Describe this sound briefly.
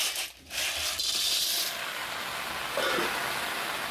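Snails in their shells sizzling and steaming in a hot iron kadai, with shells and a steel ladle clinking against the pan as they are stirred.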